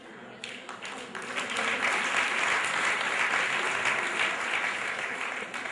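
Audience applauding: the clapping starts under half a second in, swells to a full round and eases off near the end.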